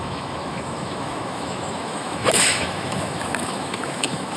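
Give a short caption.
A 5-iron striking a golf ball from the tee.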